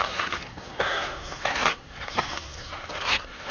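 Footsteps on a loose path of volcanic gravel, a run of irregular crunching steps.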